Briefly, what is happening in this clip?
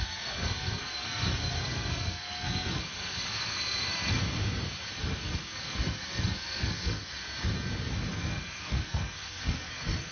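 Shockwave jet truck's jet engines running with a high whine while the afterburners are pulsed in a rapid string of loud bursts, a flame show.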